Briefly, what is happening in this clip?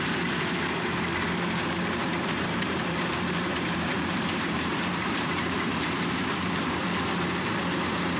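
Kubota rice combine harvester's diesel engine running steadily under load as the machine cuts and threshes rice, a constant drone with no change in pitch.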